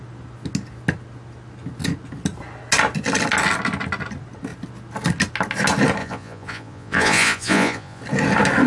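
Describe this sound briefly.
Side cutters snipping through wires in a wiring loom: scattered sharp clicks among rustling and clatter of wire bundles and metal panels being handled.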